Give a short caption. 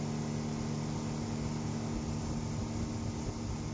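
Motorboat engine running steadily under way.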